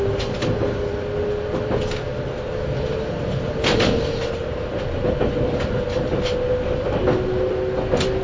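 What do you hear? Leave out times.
Interior sound of a 257 series limited-express electric train in motion: low rumble of wheels on rails with an electric motor whine that climbs slowly in pitch as the train gathers speed. Scattered sharp clicks and knocks.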